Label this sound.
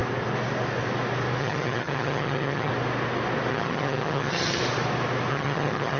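chalkboard eraser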